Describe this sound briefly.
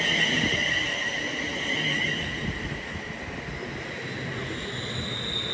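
Class 350 Desiro electric multiple unit arriving and slowing at the platform.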